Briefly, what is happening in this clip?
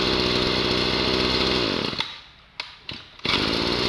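Tanaka 23cc two-stroke brush cutter engine running.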